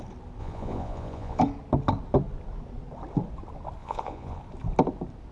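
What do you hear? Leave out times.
Low, steady noise of water and wind around a small fishing boat on the water.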